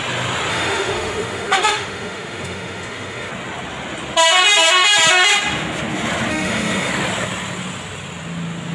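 Bus 'telolet' horn, a Basuri V3 multi-tone electric horn, playing a quick warbling tune for just over a second, the loudest sound, over steady road traffic noise. A shorter, fainter horn tone sounds about one and a half seconds in.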